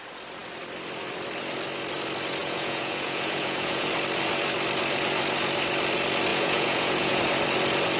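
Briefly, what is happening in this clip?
Small buzzing engine of a jeep approaching.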